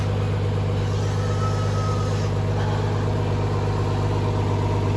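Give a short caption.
Diesel engine of an Isuzu Forward truck idling with a steady low hum.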